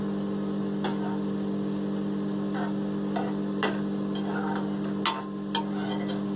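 A metal spoon stirring in a kadai of simmering masala, knocking sharply against the pan a few times, over a steady electrical hum.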